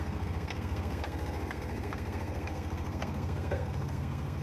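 Diesel engine of a raw-brick making machine running steadily, with a sharp tick about twice a second.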